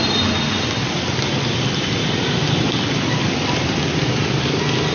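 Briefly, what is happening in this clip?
Steady outdoor background noise with a low rumble, broken by short high-pitched chirps a few times.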